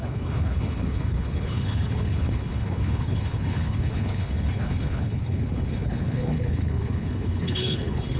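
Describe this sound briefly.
Busy street traffic recorded from a moving motorcycle: a steady low rumble, with a few brief horn toots from nearby vehicles.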